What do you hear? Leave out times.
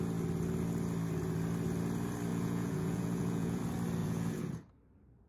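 Small 26cc two-stroke strimmer engine running after starting on the first pull with a replacement carburettor. It is revved in several short throttle blips, runs on steadily.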